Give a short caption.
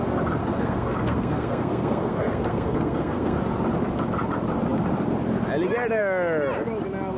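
Small ride-on train running along its track, a steady rumble and clatter of wheels.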